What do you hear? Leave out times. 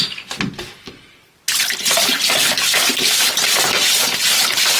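Water splashing and sloshing in grey plastic crates as gloved hands work in it, with small knocks against the crates.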